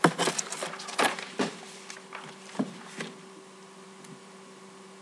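A run of sharp knocks and scraping rubs over the first three seconds or so, a few with short downward-sliding tails. Then only a steady low hum.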